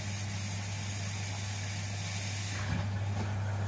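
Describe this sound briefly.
LG front-loading washing machine filling.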